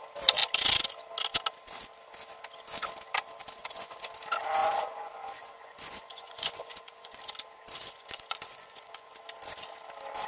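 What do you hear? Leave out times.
Scattered clicks and knocks of a cordless drill and the sheet-metal cover of a breaker panel being handled.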